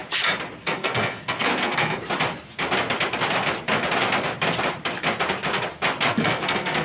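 Cream sauce heating in a metal pan on low heat, crackling and sputtering with quick irregular clicks and pops as it nears a simmer, with one louder knock near the end.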